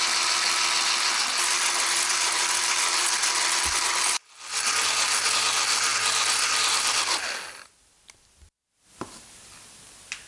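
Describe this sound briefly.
Electric hand mixer beating a batter of egg yolks, sugar and lime juice in a glass bowl, its motor running steadily with a constant whine. It drops out briefly, runs again.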